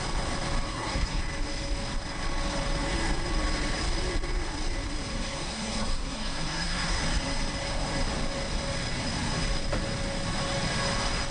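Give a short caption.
EA-18G Growler's twin General Electric F414 turbofans at idle while the jet taxis: a loud, steady jet whine with several constant high-pitched tones over a rumble.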